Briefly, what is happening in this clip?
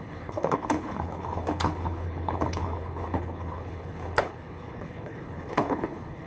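Plastic balls clicking and clattering around the Petstages Cheese Chase ball track as a kitten bats at them, in irregular flurries of sharp clicks.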